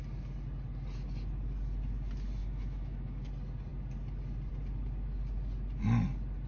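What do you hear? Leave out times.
Steady low hum of a parked car running, heard from inside its cabin.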